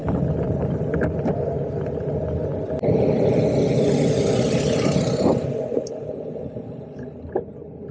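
Wind rumble and road noise picked up by a camera riding on a bicycle in motion, with a louder hissing stretch in the middle. It quietens over the last two seconds, with one sharp click near the end.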